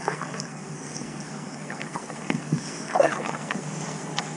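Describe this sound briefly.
Kayak paddle strokes: the blades dip and pull through the river water, splashing and dripping in uneven runs.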